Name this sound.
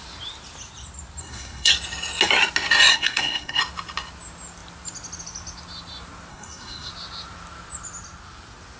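spoon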